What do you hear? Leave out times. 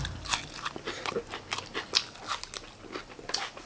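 Eating at the table: chewing, with many small clicks and clinks of a spoon and fingers against ceramic plates as rice is mixed with gravy. Faint voices come in briefly a few times.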